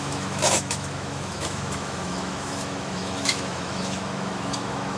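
Plastic wrap (saran wrap masking) crackling in a few short bursts as it is pulled off a freshly spray-painted foam model airplane fuselage, the loudest about a second in and another about halfway, over a steady low hum.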